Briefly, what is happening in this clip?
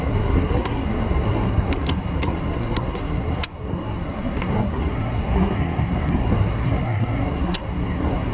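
Interior running noise of a Meitetsu 2200 series electric train: a steady rumble from the wheels and running gear, with scattered clicks.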